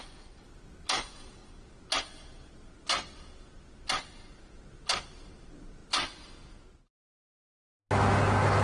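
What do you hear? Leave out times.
A clock ticking.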